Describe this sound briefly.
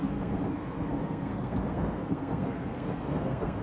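Steady low rumble of wind buffeting a handlebar-mounted action camera's microphone on a road bike at about 16 to 18 mph, mixed with road noise from the tyres.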